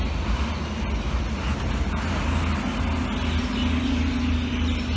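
Car running, a steady low rumble of engine and road noise, with a faint engine hum coming up about halfway through.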